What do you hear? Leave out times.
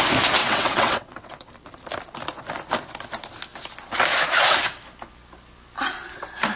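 Wrapping paper being torn and crumpled as a flat, framed gift is unwrapped.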